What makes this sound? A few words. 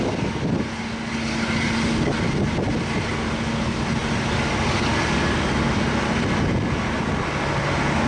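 locomotive engine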